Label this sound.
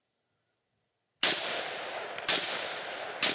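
rifle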